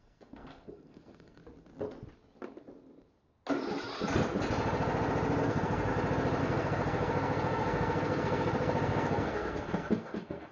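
John Deere D110 lawn tractor engine cranked by the starter and catching about three and a half seconds in, running steadily for several seconds, then switched off and dying away. With the second battery jumped in it turns over and runs, the sign that the tractor's own battery lacks the cold cranking amps to turn the engine over.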